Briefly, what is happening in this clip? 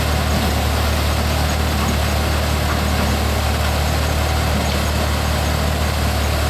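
Massey Ferguson tractor engine running steadily, powering a Dashmesh paddy thresher whose drum whirs and rattles as it threshes rice.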